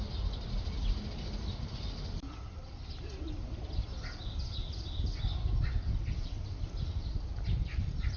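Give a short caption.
Outdoor ambience: scattered bird chirps over a steady low rumble.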